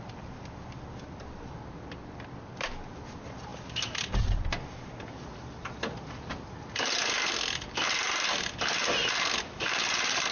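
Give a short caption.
Ratchet wrench with a long socket working on the 17 mm sway-bar bracket bolts.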